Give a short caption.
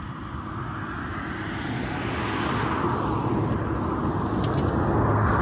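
A motor vehicle passing.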